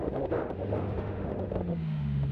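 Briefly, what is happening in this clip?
Rally car's engine running hard on a dirt stage.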